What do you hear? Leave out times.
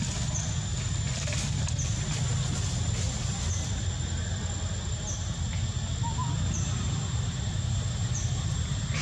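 Outdoor forest ambience.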